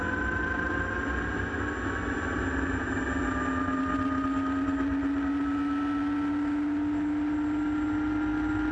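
Light turbine helicopter's engine and rotor running on the ground, heard from inside the cockpit: a steady turbine whine over the rotor, its pitch rising slowly and evenly as it spools up.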